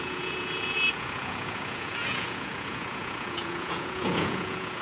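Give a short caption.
Diesel engine of a 74.5 HP Manitou backhoe loader running steadily as the machine creeps in reverse along a flatbed truck's steel deck.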